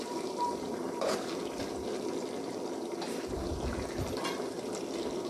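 Chicken and tomato sauce simmering and sizzling in a metal pot while a perforated metal spoon stirs it, with one sharp clink of the spoon against the pot about a second in and a few lighter scrapes and ticks after.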